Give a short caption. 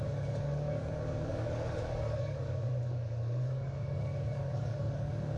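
Side-by-side UTV engine running steadily as it drives a dirt trail, heard from on board, its pitch shifting a little as the throttle changes.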